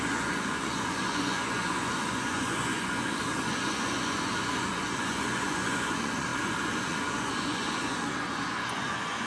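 A 1981 Excel Dryer R76-C chrome push-button hand dryer running, its fan motor blowing warm air out of the nozzle over a hand held beneath it. Steady blowing with a constant motor hum.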